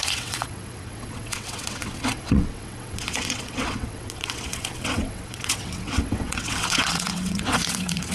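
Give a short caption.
Floam (stretchy blue slime packed with foam beads) being squeezed and stretched by hand, the beads crunching and crackling irregularly.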